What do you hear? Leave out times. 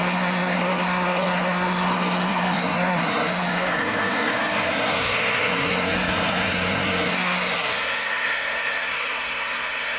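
CNC milling machine running and cutting: a steady hum with several whining tones over a hiss.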